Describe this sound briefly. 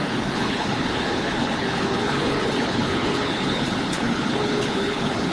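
Loud, steady rushing drone of a charcoal grill stall's exhaust fan.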